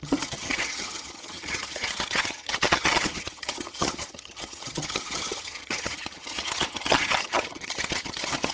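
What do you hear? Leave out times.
Foil wrappers of trading card packs crinkling and crackling as they are handled and torn open, in irregular bursts.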